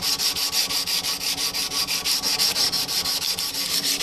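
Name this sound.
sharpening stone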